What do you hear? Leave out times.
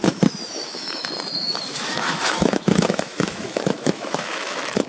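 Fireworks display.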